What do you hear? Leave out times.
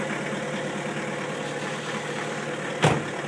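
A Volkswagen 1.9-litre BRM four-cylinder turbodiesel idling steadily just after a −20 °C cold start.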